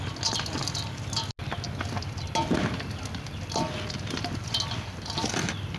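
Shredded green mango salad being tossed by hand and with a wooden spoon in a metal bowl: irregular crisp rustling of the mango strips, with scattered clicks and knocks of the spoon against the bowl, some of them ringing briefly.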